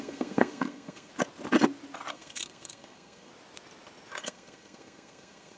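Light metal clicks and clinks of a single-body SRAM bicycle cassette being slid onto the freehub and seated on its splines, a quick run of them in the first two seconds, then a few scattered clicks and one short rattle a little after four seconds.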